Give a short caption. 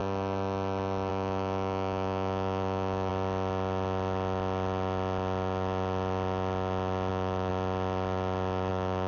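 Suzuki GSX-R150's single-cylinder four-stroke engine held at high revs during a top-speed run, a loud steady drone.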